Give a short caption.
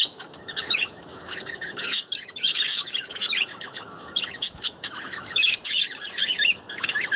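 Several budgerigars chattering: a continuous busy warble of rapid high chirps and squawks, with brief lulls now and then.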